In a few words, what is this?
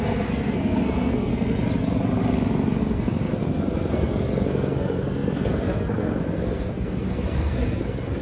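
helicopter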